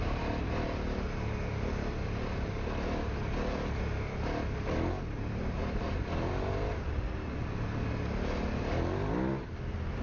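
KTM 990 Adventure R's V-twin engine running on the move, its pitch rising a couple of times as the throttle is opened, with a brief dip near the end. Steady wind noise rushes over the microphone underneath.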